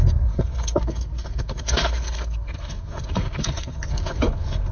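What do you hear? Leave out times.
Irregular knocks, taps and light clatter of wooden parquet pieces being handled and laid on stair treads, over a low steady hum.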